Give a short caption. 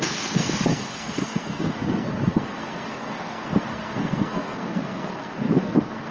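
Semi truck engine idling steadily.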